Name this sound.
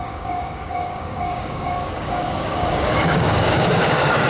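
level crossing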